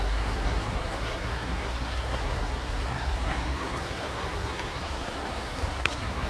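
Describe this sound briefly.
Steady rain falling on leaves and the wet trail, with scattered sharp drop ticks, over a low rumble.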